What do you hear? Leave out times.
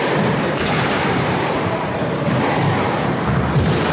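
Squash ball struck by racquets and slamming into the court walls in rallies: repeated sharp thuds that echo in the enclosed court.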